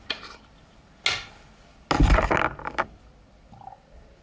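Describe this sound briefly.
Handling noise of lab equipment being moved on a bench.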